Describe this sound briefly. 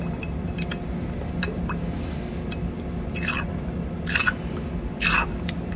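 Small clicks and taps of handling.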